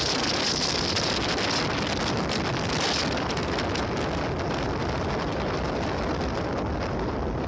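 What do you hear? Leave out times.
Wind rushing over the microphone of a phone in a moving vehicle, mixed with road and vehicle noise.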